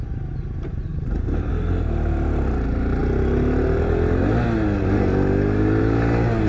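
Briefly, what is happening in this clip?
X-Pro Vader 125cc motorcycle's small single-cylinder engine running under way, with wind rushing on the microphone.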